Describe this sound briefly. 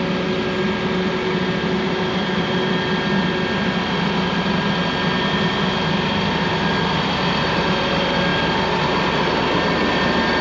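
Pierce ladder tower fire truck's diesel engine running to power the aerial's hydraulics while the boom and platform are deployed: a loud, steady mechanical drone with constant whining tones.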